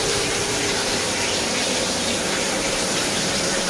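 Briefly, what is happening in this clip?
Pomfret fish pieces sizzling steadily as they fry in hot oil in a steel kadai.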